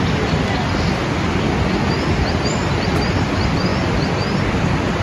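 Small birds chirping repeatedly in short high calls, thickest in a run about halfway through, over a steady outdoor hiss.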